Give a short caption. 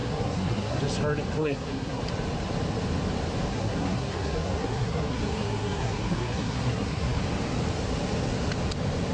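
Blower of a Bryant electric-heat air handler running steadily with its cabinet open, a constant rush of air and motor noise.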